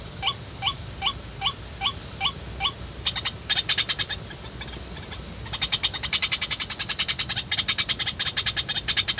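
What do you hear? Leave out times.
White-breasted waterhen calling.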